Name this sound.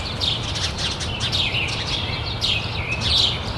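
bird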